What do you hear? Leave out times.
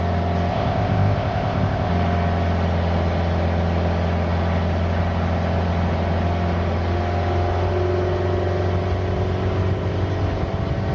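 Motorboat engine running steadily while towing water skiers.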